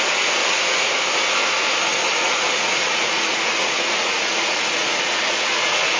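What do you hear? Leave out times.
Stick arc welding on a steel tube: a steady crackling hiss with a high whine.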